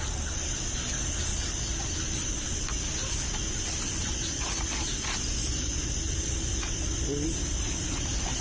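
Crickets and other night insects: a steady high-pitched trill with a short chirp repeating about once a second, over a low rumble and a few faint clicks.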